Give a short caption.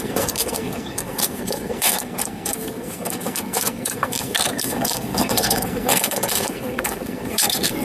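Loose metal screws and bolts clinking against each other and the tabletop as they are raked through and picked up by hand from a pile. The clicks come irregularly, with a few sharper clinks standing out.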